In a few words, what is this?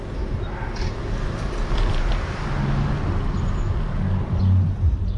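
passing car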